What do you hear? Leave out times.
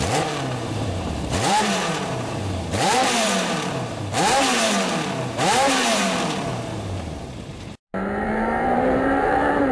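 A 1991 Yamaha FZR1000's inline-four engine accelerating hard through four or five quick gear changes.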